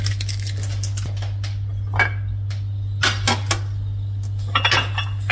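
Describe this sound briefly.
Kitchen handling sounds: dishes and utensils clinking and scraping.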